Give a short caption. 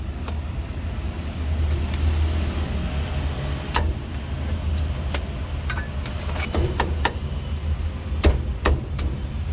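Cleaver chopping crispy roast pork and roast duck on a thick wooden chopping block: sharp knocks, often in quick runs of several strokes, over a steady low background rumble.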